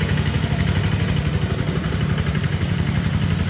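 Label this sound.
engine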